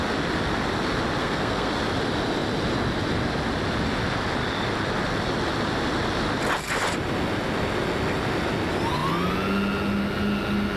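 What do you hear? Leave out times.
Loud, steady rush of wind and motor noise picked up by an FPV aircraft's onboard camera.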